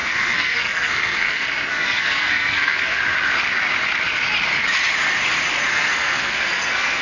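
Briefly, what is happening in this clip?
Steady rushing, mechanical noise from riding a spinning chair swing ride, with a faint high whine that dips and rises.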